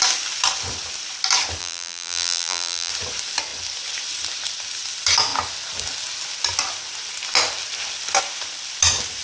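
Chicken pieces sautéing in hot oil in a kadhai: a steady sizzle with sharp ticks about once a second.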